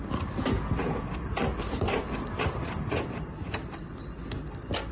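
A baby's hands patting and scratching at a cardboard box: irregular light taps and scrapes, two or three a second, the sharpest about two seconds in.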